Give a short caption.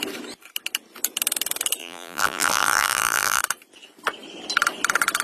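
Steel tractor gearbox parts being handled and fitted by hand: sharp metal clicks and knocks.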